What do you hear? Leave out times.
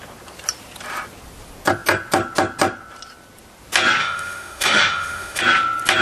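Hammer striking chainsaw-chain rivets on an anvil, peening them over to join an added drive link: sharp metallic taps in bursts of a few strikes with pauses between, many leaving a short ring.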